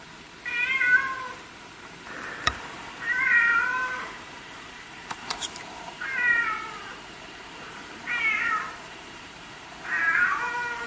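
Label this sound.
cat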